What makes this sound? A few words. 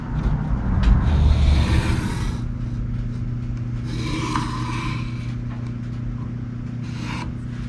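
pencil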